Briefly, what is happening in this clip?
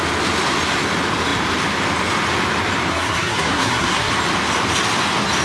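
A freight train of ethanol tank cars rolling past close by: steel wheels on rail make a steady rumbling rush that holds at an even level throughout.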